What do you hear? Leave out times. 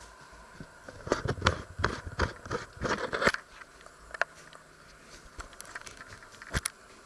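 Handling noise as the camera is picked up and moved.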